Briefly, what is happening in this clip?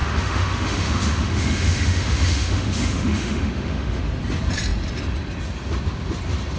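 Freight train of tank cars rolling past close by: a steady heavy rumble of steel wheels on rail with repeated clacks.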